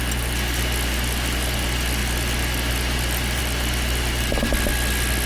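Steady low electrical or machine hum with a faint high whine, and a quick cluster of about four light knocks about four seconds in.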